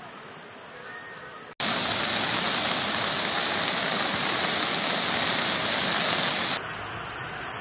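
Muddy floodwater rushing in a flash flood, a steady noisy rush. It jumps abruptly much louder about one and a half seconds in and falls back to a quieter rush about a second before the end.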